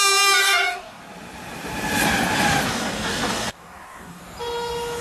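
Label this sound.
train horn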